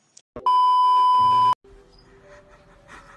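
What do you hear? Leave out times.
A loud censor bleep.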